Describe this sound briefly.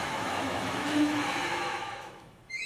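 Vertically sliding chalkboard panels being pulled along their tracks.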